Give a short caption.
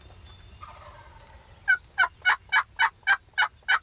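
Turkey yelping.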